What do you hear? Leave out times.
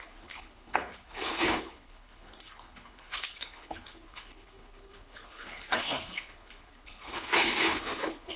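Close-up eating sounds: chopsticks clicking and tapping against ceramic and glass bowls, with noodles slurped.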